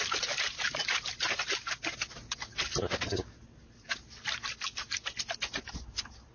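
Plastic gold pan being shaken and dipped in a tub of muddy water, with rapid sloshing, splashing and the clicking of gravel and sand in the pan. The sounds come thick and fast for about four seconds, then sparser.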